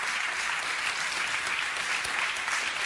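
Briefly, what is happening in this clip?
Audience applauding, a dense, steady clapping that keeps up without fading.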